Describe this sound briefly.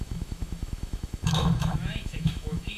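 White PVC pipe and fittings being handled and fitted together.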